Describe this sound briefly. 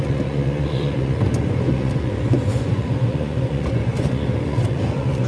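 A steady low hum with a few faint, short clicks.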